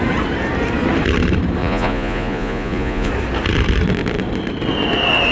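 Aerial fireworks bursting: a sharp bang about a second in, then a quick cluster of bangs and crackles near four seconds. A high whistle follows, falling slightly in pitch toward the end.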